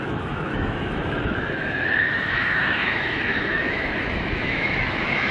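Eurofighter Typhoon jet engines: a steady, loud rush with a high whine that climbs slightly in pitch, growing a little louder near the end.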